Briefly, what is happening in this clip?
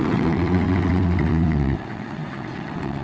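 Kubota DC70 combine harvester's diesel engine and threshing machinery running steadily with a constant hum.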